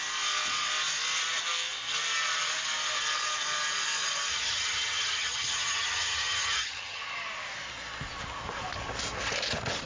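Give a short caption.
Handheld electric circular saw cutting a long slot through the felt-covered wooden roof deck.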